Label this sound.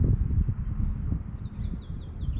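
wind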